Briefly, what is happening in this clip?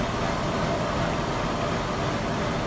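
Car engine idling steadily at about 840 rpm while running lean, with a P0171 lean code set.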